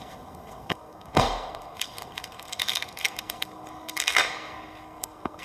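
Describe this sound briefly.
Hultafors axe chopping and splitting firewood: about ten sharp, irregularly spaced blows into wood, with quiet gaps between them.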